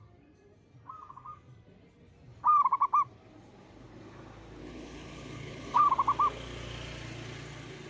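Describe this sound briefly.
Zebra doves cooing.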